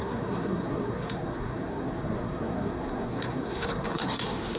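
Fingers handling a paper sticker and pressing it onto a spiral planner page: a few faint sharp ticks of paper and fingernails, one about a second in and three more close together near the end, over a steady low hum.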